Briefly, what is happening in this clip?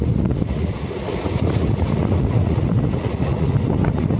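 Steady wind buffeting on the microphone over the low rumble of a moving DEMU (diesel-electric multiple unit) train, heard from its open doorway.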